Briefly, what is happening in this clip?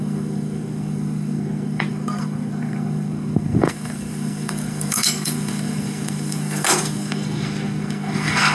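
A steady motor hum under scattered clinks and knocks of a metal whisk, measuring cup and spatula against a ceramic batter bowl and a stainless steel frying pan.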